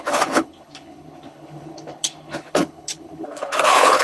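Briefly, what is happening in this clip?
Cardboard box being unpacked by hand: packing tape worked loose from the carton, cardboard flaps pulled open and scraped, and plastic wrapping rustled, as a run of small clicks and crackles with a few louder handling noises.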